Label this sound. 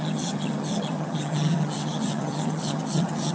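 insect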